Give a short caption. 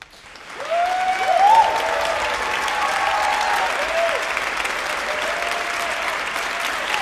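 Concert audience applauding and cheering.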